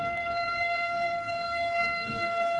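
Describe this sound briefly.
Federal Electric Type B outdoor warning siren sounding a full-alert steady tone, loud and holding one pitch with many evenly spaced overtones.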